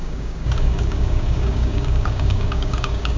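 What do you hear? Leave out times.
Small clicks and ticks of a hand screwdriver driving small metal screws, fastening a fan to a panel of a fume extractor's filter housing, over a steady low background hum.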